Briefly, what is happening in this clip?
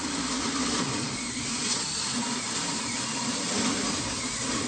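Corded angle grinder with a cut-off wheel, run without a guard, cutting through the aluminum ramp's top rail.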